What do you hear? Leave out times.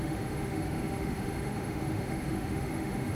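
Steady cabin noise inside a Boeing 787-9 airliner taxiing after landing: a low, even rumble of the engines at idle and the air-conditioning.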